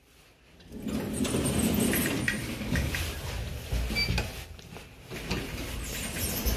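Landing doors of a 1998 LG Industrial Systems elevator sliding open with a scratchy rattle starting about half a second in, with a few dull thumps as someone steps through into the car.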